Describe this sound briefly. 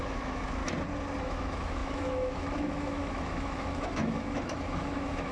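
JCB JS205 LC tracked excavator working.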